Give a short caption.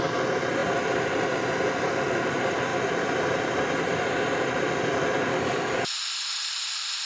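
Handheld gas blowtorch flame hissing steadily as it heats a steel knife blade to red heat for hardening.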